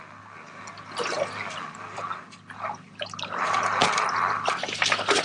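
Seawater lapping and splashing against the side of a small boat, with drips and small irregular splashes that grow busier from about half a second in, over a low steady hum.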